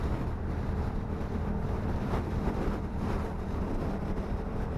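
Yamaha MT-07's 689 cc parallel-twin engine, fitted with an aftermarket Dominator exhaust, running steadily at motorway cruising speed, with wind and road noise from the ride.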